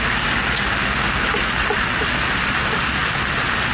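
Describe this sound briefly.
Gochujang-marinated pork shoulder and cabbage sizzling steadily on a hot stone griddle.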